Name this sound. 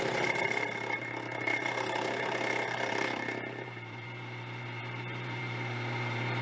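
milling machine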